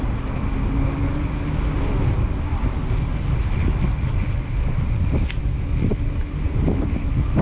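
Wind buffeting the microphone of a camera carried on a moving bicycle, over the steady noise of the bike rolling along a path. From about three and a half seconds in come scattered clicks and knocks, roughly two a second toward the end.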